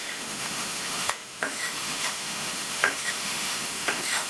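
A spatula stirring shredded cabbage and cooked green gram (mung beans) in a hot stainless steel kadhai, over a steady soft sizzle. A few sharp clicks of the spatula against the pan come about one and a half seconds in and again about three seconds in.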